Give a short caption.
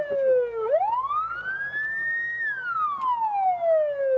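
Police siren wailing.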